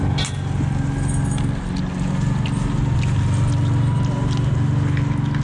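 A motor vehicle engine running steadily, a low even hum, with a few light clicks.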